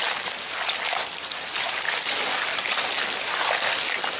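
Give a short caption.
Chopped green lasia stems rustling and clicking as hands handle them in a clay pot, over a steady high insect drone.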